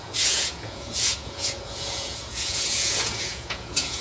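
Paracord rubbing and swishing as it is pulled loose through the hands, in several short faint strokes.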